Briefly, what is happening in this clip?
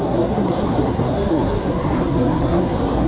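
Steady rumble of a car being driven: road and wind noise.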